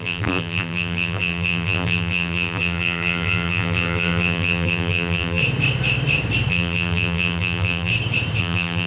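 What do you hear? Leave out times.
Night-time chorus of crickets and other insects.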